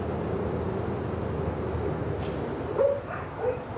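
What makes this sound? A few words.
dog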